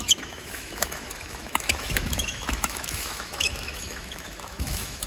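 Badminton singles rally: sharp racket strikes on the shuttlecock at irregular intervals, with players' shoes thudding and scuffing on the wooden court floor.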